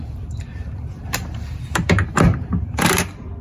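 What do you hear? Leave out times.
Cordless impact wrench tightening the front variator nut, in short sharp bursts.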